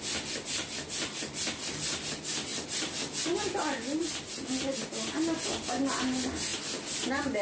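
Hand-held balloon pump worked back and forth, a hiss of air at about four strokes a second, inflating a foil balloon. From about halfway, wavering higher-pitched sounds join in, and the pumping fades near the end.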